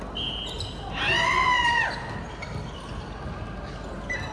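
Indoor volleyball game: a loud, high-pitched squeal about a second long, starting about a second in and dropping in pitch at its end.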